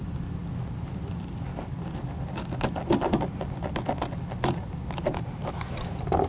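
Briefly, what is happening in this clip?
Foam-backed carpet bed liner being handled and cut with a utility knife to clear a tie-down cleat: scattered rustles and scrapes of the carpet material.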